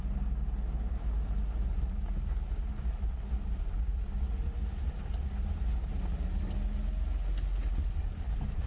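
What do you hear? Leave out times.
Microvan driving in heavy rain, heard from inside the cab: a steady low engine and road rumble under the hiss of rain and wet tyres.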